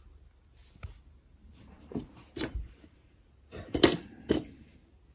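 A few light knocks and rubs from a hand taking hold of an unfired clay lantern and turning it on its wooden board, the loudest pair about four seconds in.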